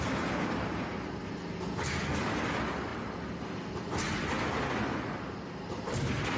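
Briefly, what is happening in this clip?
Silo corrugated-sheet roll forming machine running.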